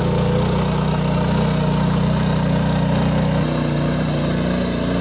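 Walk-behind power tiller's engine running steadily under load as its tines churn through a flooded, muddy field. The engine note shifts slightly about three and a half seconds in.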